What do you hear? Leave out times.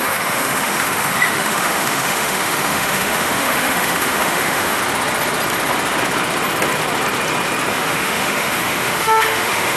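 Classic cars and trucks driving slowly past one after another, their engines running.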